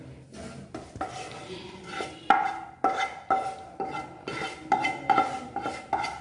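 Spatula scraping and knocking sautéed vegetables out of a frying pan into a glass mixing bowl. The knocks start faint and grow to about two a second, each followed by a short ringing tone.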